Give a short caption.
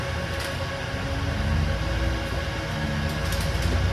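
Double-decker bus engine running with a steady low hum and a faint whine, heard inside the upper deck.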